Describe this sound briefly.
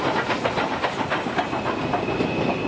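Freight train behind the 2-6-6-2 Mallet steam locomotive no. 1309 rolling past, its loaded hopper cars' wheels clicking over the rail joints.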